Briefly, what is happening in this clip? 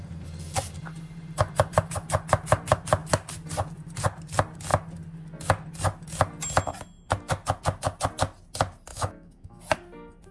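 Chef's knife chopping vegetables on a wooden cutting board.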